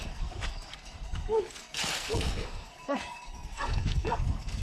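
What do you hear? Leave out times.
A herd of goats bleating, short calls scattered through.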